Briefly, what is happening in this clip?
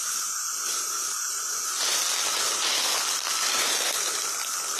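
A steady high drone of night insects runs throughout.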